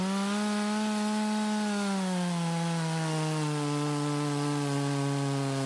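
Maruyama 3100S two-stroke petrol chainsaw at full throttle, cutting through a log about 15 cm across. About two seconds in, the engine pitch sags as the chain bites deeper into the wood, and it then runs steadily under load.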